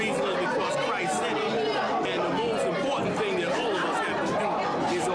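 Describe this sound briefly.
Several voices talking over one another: steady overlapping chatter with no single clear speaker.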